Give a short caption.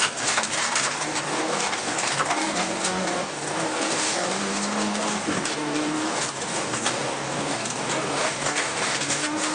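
Lancia Delta HF Integrale 16v's turbocharged 2.0-litre four-cylinder engine, heard from inside the cabin, revving up and dropping back again and again through the gear changes at full stage pace. It runs on only 1.1 bar of turbo boost. Gravel clatters and crackles off the tyres and underbody throughout.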